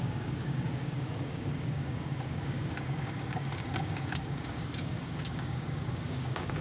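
Ignition keys of a Suzuki Mehran jingling and clicking in the ignition lock as the key is worked, with one sharp click near the end and no starter cranking. A steady low drone runs underneath.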